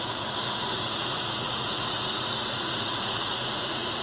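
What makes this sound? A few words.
dental suction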